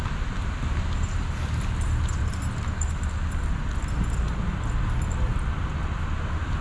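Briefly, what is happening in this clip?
Wind buffeting the action camera's microphone, an uneven low rumble, over a steady hiss of outdoor street noise from wet roads.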